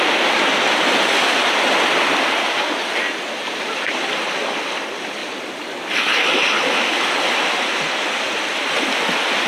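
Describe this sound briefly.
Ocean surf on a beach.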